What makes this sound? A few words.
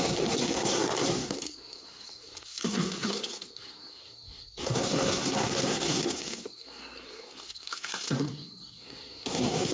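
charcoal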